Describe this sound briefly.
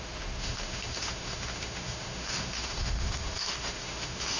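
Foil trading-card pack wrapper crinkling and tearing as it is opened by hand: faint, irregular crackles and rustles.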